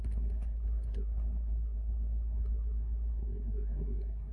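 Engine of a yellow hydraulic machine running steadily at low speed as it creeps forward, a deep rumble with a steady hum. Its note shifts slightly near the end.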